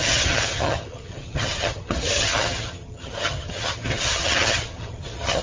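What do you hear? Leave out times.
Spatula stirring flour into a stiff butter-and-sugar cookie dough in a plastic mixing bowl: soft, irregular scraping and rubbing that comes and goes with the strokes.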